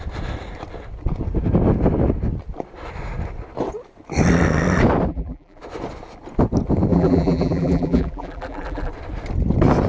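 Zero FX electric motorcycle rolling over loose rock and gravel: the tires crunch and clatter over stones and the bike rattles, in uneven surges with short lulls about four and six seconds in.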